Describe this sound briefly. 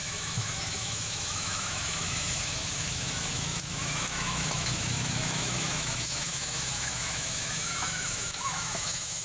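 Oil sizzling steadily in an aluminium wok.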